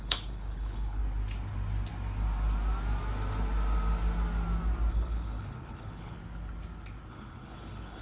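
Deep bass rumble from a test track played loud through speakers driven by a PCM20 power amplifier. It swells and pulses in the middle and eases off near the end, with faint higher tones sliding over it and a few light clicks.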